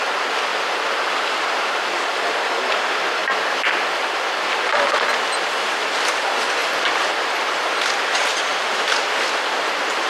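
Pool balls clicking during a shot: two sharp clicks in quick succession about three and a half seconds in, a cue striking the cue ball and the cue ball hitting an object ball, then a short cluster of ball clicks about a second later. A few fainter ticks follow over quiet room hiss.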